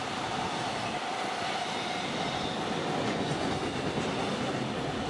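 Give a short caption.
Freight train container wagons rolling past at speed: a steady rumble and clatter with scattered sharp clicks as the wheels cross rail joints.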